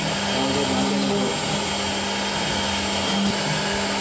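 CNC router spindle running with a steady whine as its bit engraves grooves into a board.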